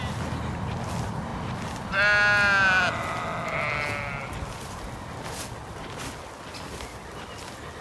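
A Zwartbles sheep bleats once, a quavering call of about a second, a couple of seconds in, followed by a fainter call.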